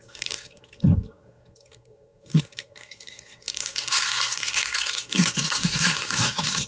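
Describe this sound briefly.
A few knocks from a shipping box being handled.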